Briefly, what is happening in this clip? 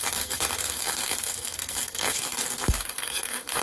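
Electric arc welder tack-welding steel cross braces into a car's floor pan: three runs of crackling and sizzling arc.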